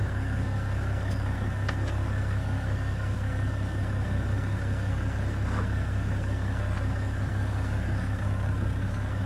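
An engine idling steadily, cutting off suddenly near the end.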